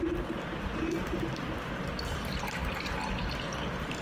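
Eating sounds from a person chewing fish and rice with the mouth closed. There is a sharp lip-smack click at the start, two short low closed-mouth hums (one at the start, one about a second in), and faint wet mouth clicks after that.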